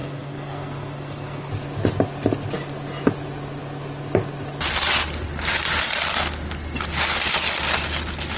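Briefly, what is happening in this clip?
Hands mixing and kneading a stiff cookie dough in a stainless steel bowl, with soft squishing and scattered light clicks and knocks against the bowl.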